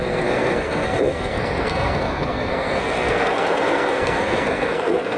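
Simson moped's small two-stroke engine running on the move, with wind and road noise over the microphone; the low wind rumble thins out about halfway through.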